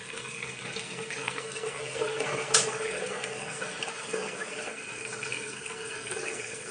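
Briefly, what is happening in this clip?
Water trickling steadily from a wall tap.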